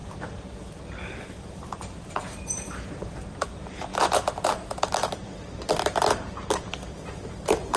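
A small metal hand tool clicks and scrapes as it is worked into the base of an upholstered sofa arm. The sounds come in short irregular clusters about three and a half and five and a half seconds in, with one sharp click near the end.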